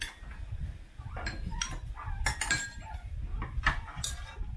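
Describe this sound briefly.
Chopsticks and spoons clinking against porcelain rice bowls and dishes during a meal: scattered short, sharp taps over a steady low rumble.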